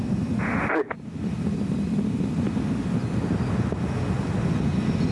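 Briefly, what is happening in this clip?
Space Shuttle Discovery in ascent: a steady, deep rumble from its two solid rocket boosters and three main engines as the main engines throttle back up.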